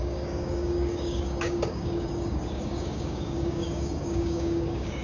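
Woodland ambience: faint bird chirps over low background noise, with a steady hum that breaks off near the end and two sharp clicks about one and a half seconds in.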